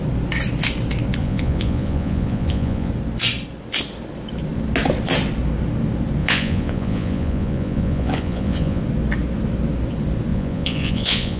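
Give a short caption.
Scattered sharp clicks and taps from the parts of an IMCO petrol lighter being handled and fitted together, about a dozen in all, over a faint steady hum.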